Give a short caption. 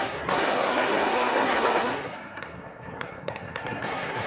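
Sustained automatic gunfire: rapid shots in long bursts.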